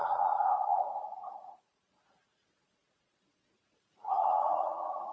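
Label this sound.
breathing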